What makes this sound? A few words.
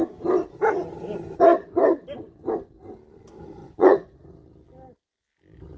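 dog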